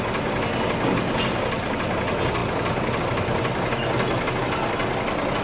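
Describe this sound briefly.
Diesel engine idling steadily, from heavy equipment or the truck.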